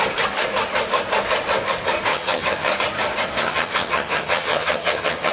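Electric chaff cutter chopping green grass stalks into cattle fodder as they are fed in by hand. Its blades cut in a fast, even rhythm of about five chops a second over the steady run of the motor, with a high whine on top.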